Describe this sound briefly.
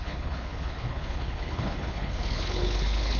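Loaded Freightliner tandem dump truck's diesel engine idling.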